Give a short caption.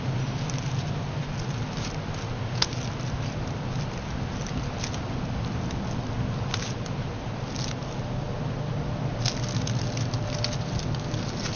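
Outdoor ambience: a steady low hum under scattered light crackles and clicks, a few of them sharper.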